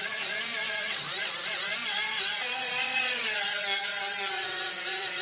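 Milwaukee M12 right angle die grinder running an abrasive disc against a rusty brake rotor at speed setting 3, the motor whine over a hiss of the disc scouring rust off the metal. The whine wavers as the disc is pressed in, and drops in pitch a little over three seconds in, staying lower under the load.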